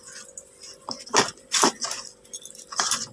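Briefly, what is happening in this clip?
Fingers rubbing salt and turmeric into pieces of raw fish in a plastic bowl: soft, irregular wet squelches and small crackly clicks, over a faint steady hum.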